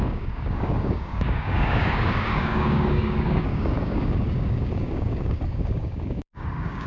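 Wind buffeting the microphone of a camera on a road bike while riding, a loud, steady rush with low rumble. It cuts out abruptly for a moment about six and a half seconds in.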